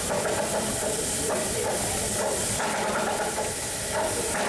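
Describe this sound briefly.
Ffestiniog Railway narrow-gauge steam train running: a steady hiss and rumble of the train on the move.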